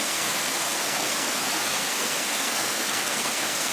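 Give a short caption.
Waterfall pouring off a rock ledge, a loud, steady rush of falling water.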